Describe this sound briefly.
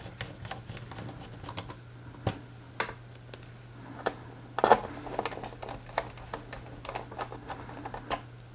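Small Phillips screwdriver driving screws back into the bottom cover of a Gigabyte G5 KE laptop: irregular light clicks and scrapes of metal on the cover.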